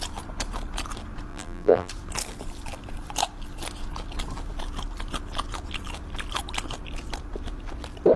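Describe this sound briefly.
Close-miked eating of soft jelly: wet biting, chewing and mouth smacking, with many sharp clicks throughout and a few short louder wet sounds.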